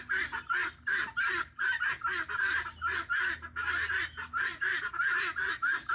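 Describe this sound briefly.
A flock of domestic guinea fowl giving their harsh alarm squawk.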